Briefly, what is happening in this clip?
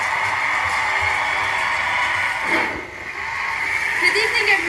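Speech.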